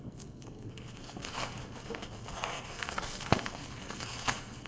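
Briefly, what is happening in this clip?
Paper mailing envelope crinkling and rustling as it is handled and torn at to open it, in irregular scratchy bursts with a couple of sharp clicks.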